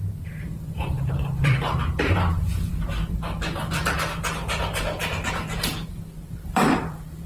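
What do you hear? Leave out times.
Scissors cutting painted paper in a run of quick snips, cutting a long strip.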